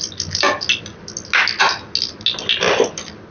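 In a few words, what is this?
frying oil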